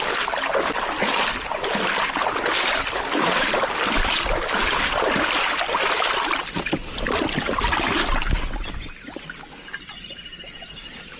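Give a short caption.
Shallow river water splashing and trickling as a gill net is worked by hand.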